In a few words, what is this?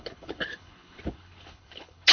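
angle grinder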